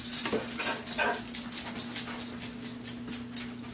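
A dog making a few short vocal sounds in the first second and a half, over scattered clicks and a faint steady hum.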